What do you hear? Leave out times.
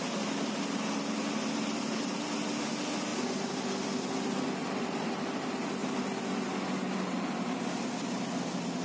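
Inside the cab of a moving MSRTC bus: the diesel engine runs with road and cabin rattle noise, its drone changing pitch a few times.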